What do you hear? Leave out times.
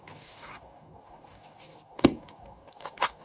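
Close-miked handling sounds of slime making.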